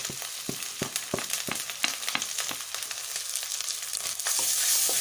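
Onion paste with ginger-garlic and chilli pastes sizzling in hot oil in a pan, with a wooden spatula clicking and scraping against the pan as the masala is stirred. The sizzle gets a little louder near the end.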